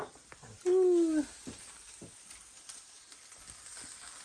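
A person's short 'hoo' sound about a second in, falling slightly in pitch, with a few light clicks and a steady faint hiss.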